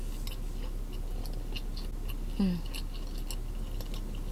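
Close-miked chewing of a mouthful of corn dog, with small wet mouth clicks throughout and a brief hummed vocal sound about two and a half seconds in.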